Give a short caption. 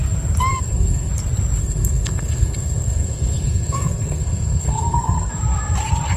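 Forest ambience.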